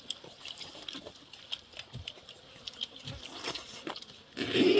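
Small clicks and rustles of fingers scooping boiled rice from an enamel plate, with chewing. About four and a half seconds in, a brief louder, rough sound breaks in.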